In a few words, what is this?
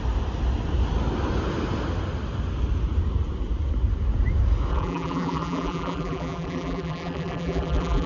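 ocean waves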